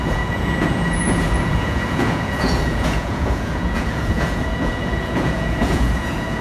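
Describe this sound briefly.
Bombardier M7 electric commuter train rolling past along the platform.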